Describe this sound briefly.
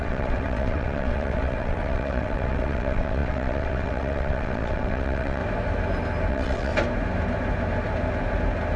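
Foley Belsaw circular sawmill with a 52-inch blade, driven by a Ford 4000 three-cylinder diesel tractor running steadily, with the blade hissing through a pine cant.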